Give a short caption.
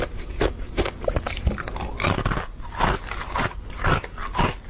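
White, frosty ice being bitten and chewed: a continuous run of crisp crunches, one after another, with no pauses.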